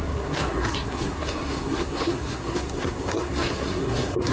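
Wooden spatula faintly scraping and pressing soft cooked tamarind and dried plums against a steel strainer, with a few light clicks and taps.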